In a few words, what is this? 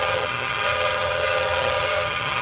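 bench grinder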